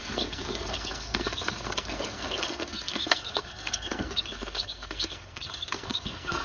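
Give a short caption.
Ducklings pecking and scrabbling in an aluminium basin, many small clicks of beaks and feet on the metal, with faint high peeps.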